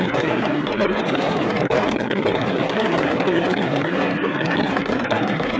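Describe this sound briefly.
Steady, loud rush of wind and road noise from a vehicle moving along a street, buffeting the phone's microphone.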